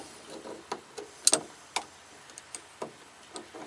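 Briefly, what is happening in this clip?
Irregular metallic clicks and ticks of wrenches working the top nut of a shock absorber as it is tightened down.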